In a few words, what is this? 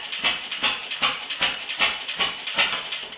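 tractor engine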